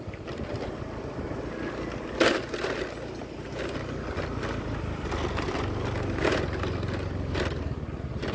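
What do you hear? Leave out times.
Outdoor street noise: a steady low rumble, like motor traffic, with scattered short clicks and knocks.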